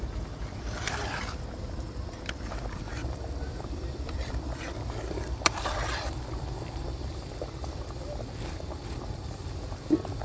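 Outdoor cooking over an open wood fire: a steady low rumble under a stew pot being stirred by hand, with a few faint clicks and a sharp crack about five and a half seconds in.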